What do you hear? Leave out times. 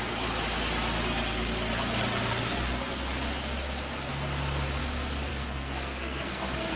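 John Deere 4755 tractor's six-cylinder diesel running loud through an open exhaust stack as it pulls a loaded trailer.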